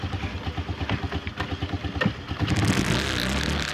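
Four-wheeler (ATV) engine idling with an even low chugging, then throttled up about three seconds in, running louder and steadier as the machine pulls away.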